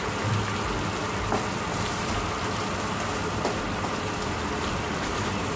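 Chicken curry simmering in a wok, a steady bubbling sizzle, while a wooden spatula stirs it, with a couple of light taps of the spatula on the pan.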